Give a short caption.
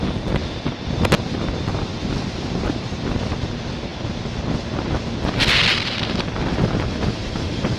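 Motorcycle on the move: wind buffeting the microphone over the steady running of the engine.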